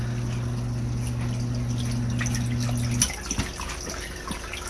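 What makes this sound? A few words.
sump pump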